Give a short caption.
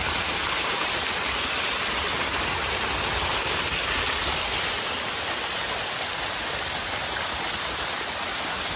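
Man-made waterfalls pouring onto rock and into a pool.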